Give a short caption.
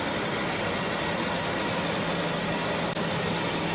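Kraft paper slitting and rewinding machine running steadily, a loud, even mechanical din as a wide paper roll is cut into narrow strips.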